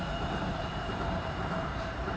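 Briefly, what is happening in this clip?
Wuppertal Schwebebahn suspended monorail train running past: a steady rumble with a thin high whine over it and a few sharp clicks.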